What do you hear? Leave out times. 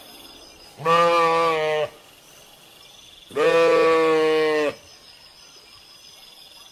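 Sheep bleating.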